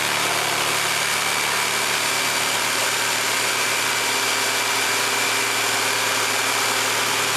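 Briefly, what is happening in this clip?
Corded jigsaw running steadily as its thin blade cuts a curve through a 5/4 wooden decking board.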